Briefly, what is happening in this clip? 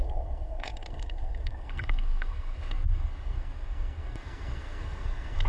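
Muffled underwater rush of moving water heard from a submerged camera, with scattered small clicks and bubble pops.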